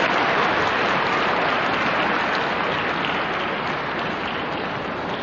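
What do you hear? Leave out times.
Crowd applauding, the clapping slowly dying away.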